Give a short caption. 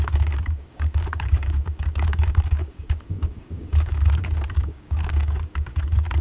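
Typing on a computer keyboard.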